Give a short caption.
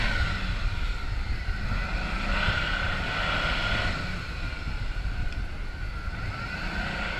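Lifted Ford Ranger pickup's engine revving in three surges as it crawls over a dirt mound on the trail.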